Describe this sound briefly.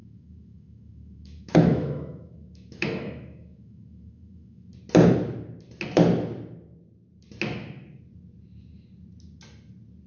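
Aristo Mate 1310 flatbed cutting plotter running over a steady low hum.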